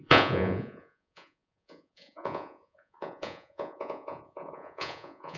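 Irregular clicks, taps and knocks of hands handling a plastic GFCI receptacle, its wires and a screwdriver during wiring.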